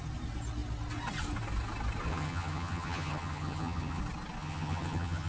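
Preet 6549 tractor's engine running steadily under load while it pulls and powers a straw reaper through wheat stubble, the reaper adding a steady rushing machine noise.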